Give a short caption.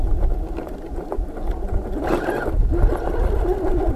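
RC rock crawler's Hobbywing Fusion brushless motor and drivetrain whining under load while slow-crawling, with scattered clicks and scrabbling as the tire works for a bite on the granite ledge.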